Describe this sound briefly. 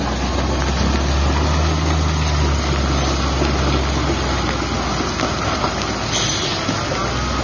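Diesel engine of a heavy tractor-trailer truck running steadily as it manoeuvres on mud.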